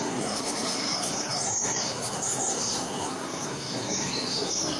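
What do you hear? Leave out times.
Birds chirping and twittering, many short high calls overlapping, over a steady hiss of background noise.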